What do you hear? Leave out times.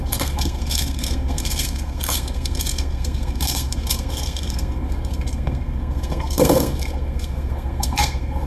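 Scattered small metallic clicks and clinks of hand tools and copper wire being worked at an electrical outlet.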